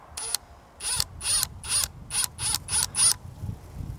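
Cordless impact driver with a T25 Torx bit starting a 3-inch exterior screw into a 2x4, run in about nine short bursts of the trigger, each a brief high whine.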